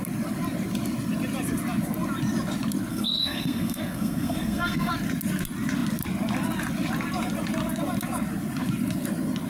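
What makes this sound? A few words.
football kicks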